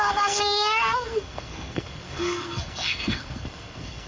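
A child's voice making a wordless sound on one held note for about a second and a half, followed by a faint click and light handling noise.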